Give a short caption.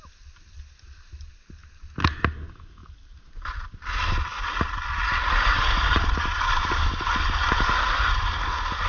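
Skis sliding and scraping over snow at speed, with wind buffeting the microphone.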